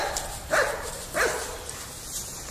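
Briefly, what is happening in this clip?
A dog barking faintly in three short runs of two to four barks, with pauses between runs.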